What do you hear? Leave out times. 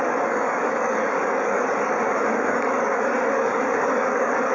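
Steady, dense buzzing hum of a swarm of Japanese honeybees in the air as the swarm gathers to a hive box that the queen has entered.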